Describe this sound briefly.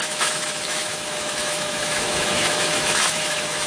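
A rain gun sprinkler's water jet hissing steadily, with a faint steady hum underneath.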